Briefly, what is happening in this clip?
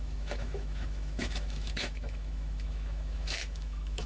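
A person moving and handling things close to the microphone: a few soft rustles and clicks, spaced irregularly, over a steady low electrical hum.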